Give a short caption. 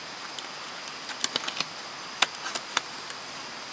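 Irregular light clicks and knocks of objects being handled, over a steady background hiss.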